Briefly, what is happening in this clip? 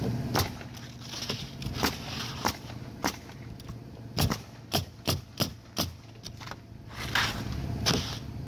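Pneumatic roofing nailers firing as asphalt shingles are nailed down.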